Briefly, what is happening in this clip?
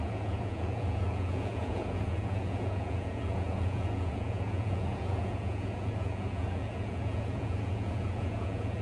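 L train subway car running along the track, heard from inside the car: a steady, loud low rumble of the wheels on the rails and the car body.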